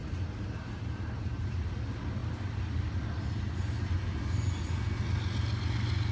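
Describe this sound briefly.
BNSF double-stack container train passing close by: a loud, continuous low rumble of wheels on rail.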